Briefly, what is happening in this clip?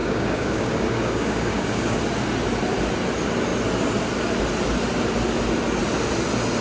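E233-series electric commuter train pulling out of the station: a steady rumble of wheels on rail as the cars roll past.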